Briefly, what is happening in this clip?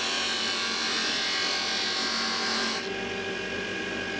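Axminster wood lathe running with a steady motor hum while a thin steel tool cuts the spinning wooden candlestick, a rough scraping hiss.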